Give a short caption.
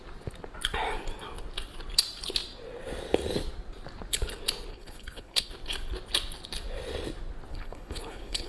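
Close-miked eating sounds.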